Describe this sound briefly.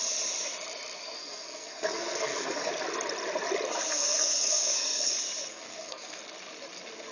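Scuba diver breathing through a regulator, heard underwater: hissing inhalations alternating with louder bubbling exhalations, several breaths in a slow cycle.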